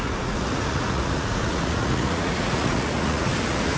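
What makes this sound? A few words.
ocean waves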